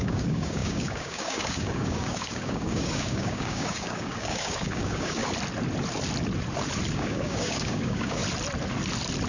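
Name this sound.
wading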